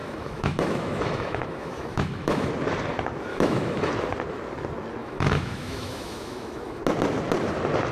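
A Funke Silberpalmen Blinker firework battery (16 shots, 30 mm calibre) firing: about ten sharp bangs of shells launching and bursting, irregularly spaced and several in quick pairs, with a longer, fuller burst about five seconds in.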